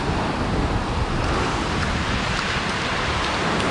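Sea surf washing and breaking against shoreline rocks, a steady rushing with low rumble, mixed with wind buffeting the microphone.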